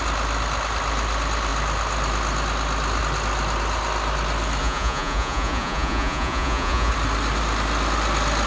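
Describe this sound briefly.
John Deere 4850 tractor's turbocharged six-cylinder diesel engine running steadily.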